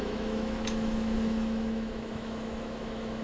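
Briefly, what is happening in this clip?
Hydraulic boat-hauling trailer's power unit running with a steady hum of level tones as its controls lift and tilt the deck.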